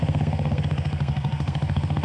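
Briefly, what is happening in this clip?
Motorcycle engine running steadily on the move, a low, even note with fast firing pulses, heard from the seat.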